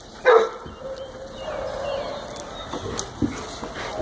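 A dog barks once, a single loud bark about half a second in, followed by quieter scattered sounds from the other dogs in the yard.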